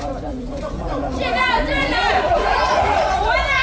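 A man talking over background chatter, then, from about one and a half seconds in, loud high-pitched voices shouting in short repeated yells.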